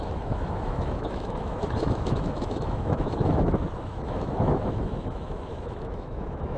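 Wind noise on the microphone of a moving electric bike: a loud, uneven low rush that swells and dips in gusts.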